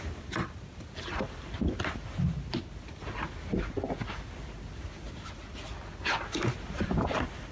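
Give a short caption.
Pages of a large wallpaper sample book, vinyl on a non-woven backing, being handled and turned by hand: faint rustling and soft flaps of the stiff sample sheets.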